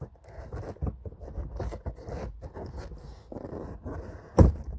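Scissors cutting and scraping through packing tape on a cardboard box, with scraping and rustling of the cardboard as it is worked open, and one sharp knock near the end.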